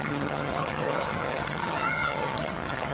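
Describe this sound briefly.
Footsteps of a group of soldiers carrying loaded rucksacks walking past close by, with a patter of scattered sharp clicks.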